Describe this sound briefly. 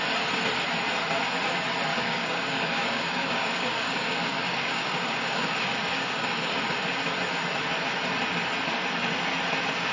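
Old band sawmill running steadily as its band blade saws lengthwise through a dry log, a dense, even machine noise throughout.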